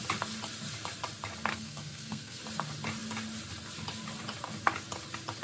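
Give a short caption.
Stir-fry sizzling in an aluminium wok, with frequent short knocks and scrapes of a wooden spatula against the pan as the food is tossed.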